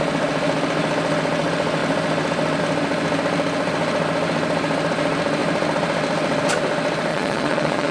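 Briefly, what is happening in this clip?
Metal lathe running steadily with a bent vehicle axle shaft spinning in its chuck for a runout check.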